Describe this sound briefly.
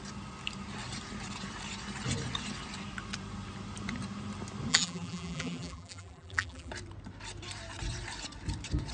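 A metal spoon stirring and scraping a thick, chunky wet sauce in a stainless steel pot, with squelching and a few sharp clinks of spoon on pot.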